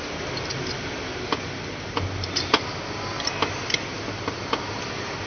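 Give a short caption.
Scattered metallic clicks and clinks of a wrench and turbocharger parts being handled on a metal workbench.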